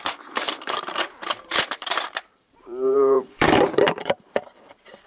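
Plastic Lego bricks clicking and clattering as a Lego garage set is pulled apart by hand. A brief vocal hum comes about three seconds in, then a loud crash of the Lego pieces, followed by a few scattered clicks.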